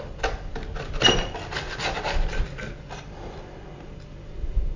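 Metal spatula scraping along a stainless steel baking tray as it is pushed under a crumbed chicken breast, with a fork clinking against the tray. There are several rasping scrapes over the first three seconds, then it goes quieter.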